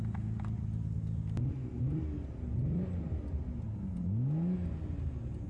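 Car engine heard from inside the cabin, droning steadily, then revving up and back down three times in smooth swells of pitch.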